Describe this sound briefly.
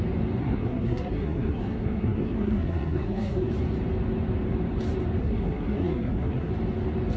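A steady mechanical hum with two constant tones, like a fan or appliance running.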